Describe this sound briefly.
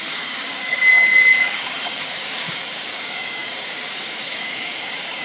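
Distant jet aircraft engines running: a steady rushing hiss with a high, steady whine, which flares louder briefly a few times.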